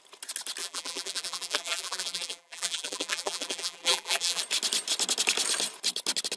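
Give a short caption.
A small hand brush sweeping spilled chick feed, shavings and droppings across a brooder's floor mat.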